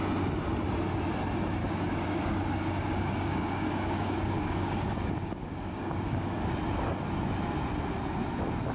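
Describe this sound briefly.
Diesel engine of heavy earthmoving machinery running loud and steady, its pitch wavering up and down as the revs change under load.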